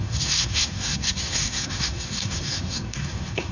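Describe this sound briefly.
A cloth rag rubbing over a small toothed gear from a Shimano spinning reel as it is wiped clean, with faint scratchy rustling and light clicks of the part being handled.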